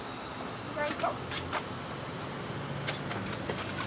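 Steady low hum of an idling SUV and outdoor background noise, with a brief voice about a second in and a couple of faint clicks.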